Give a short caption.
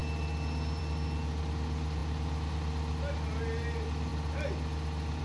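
Diesel engine of a mini excavator or the dump truck carrying it idling steadily.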